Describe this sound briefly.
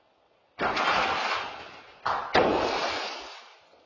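A large pane of tempered glass shattering in two crashes.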